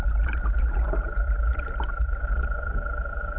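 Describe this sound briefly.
Underwater sound: a heavy low rumble and a constant high whine, like a boat's engine heard through the water, with scattered clicks and a few short rising whistles from dolphins.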